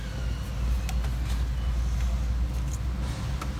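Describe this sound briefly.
Light clicks and scrapes of fingers pulling the old rubber plenum gasket out of the lower intake manifold of a Chrysler 2.7 V6, a stubborn gasket, over a steady low background hum.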